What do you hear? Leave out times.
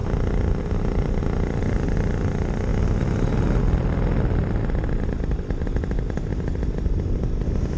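Paramotor engine and propeller running steadily in flight.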